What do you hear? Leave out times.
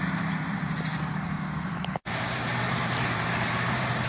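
Tractor-drawn stone picker working a very stony field: stones clatter and ring inside the machine over the Valtra tractor's steady engine.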